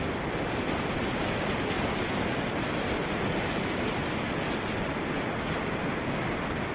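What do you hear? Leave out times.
Steady rush of wind buffeting the microphone of a camera on a fast-moving bicycle, mixed with tyre noise on asphalt.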